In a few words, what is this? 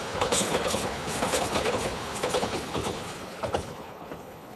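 train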